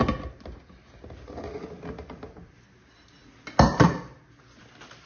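A white ceramic serving plate laid over a bundt mold and the two flipped over together to turn out a bread pudding. There is a clatter of dish against mold near the start and some handling noise, then two loud knocks about four seconds in as the upturned mold and plate come down on the granite counter.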